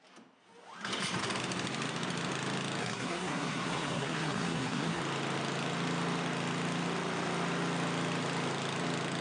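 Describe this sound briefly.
Poulan Pro PP521ES snowblower's 136cc four-stroke engine pull-started from cold on choke: two short tugs.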